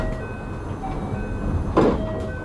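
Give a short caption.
Inside a JR West 321 series electric train.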